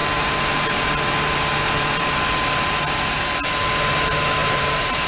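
Small motor and impeller of a Xiaomi Weiyuan bladeless handheld fan, switched on with its casing opened. It spins up at once and then runs at a steady speed: a steady high whine over a rush of air.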